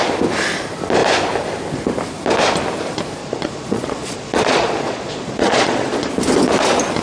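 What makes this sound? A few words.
fireworks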